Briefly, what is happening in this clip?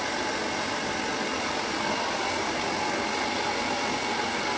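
Handheld hair dryer blowing steadily on a wet cat's fur: a constant rushing hiss with a faint steady whine from its motor.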